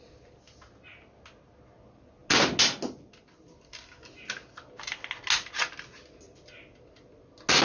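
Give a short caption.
Spring-powered plastic toy pistol being cocked and fired: a string of sharp plastic snaps and clacks, several of them in quick pairs.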